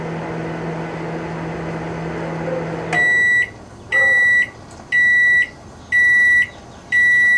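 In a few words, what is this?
microwave oven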